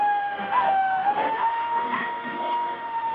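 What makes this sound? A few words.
siren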